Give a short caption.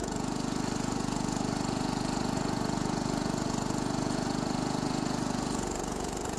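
Wheel Horse 856 garden tractor's 8 hp Kohler single-cylinder engine running steadily under load while plowing snow.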